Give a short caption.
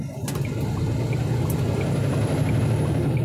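A semi truck's diesel engine heard from inside the cab, pulling away under load.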